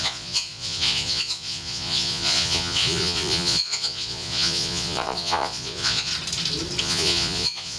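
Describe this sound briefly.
Metal spoon stirring raw chicken pieces in marinade in a ceramic bowl: repeated clinks and scrapes of the spoon against the bowl at uneven intervals, over a steady hiss.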